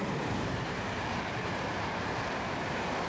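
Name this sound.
train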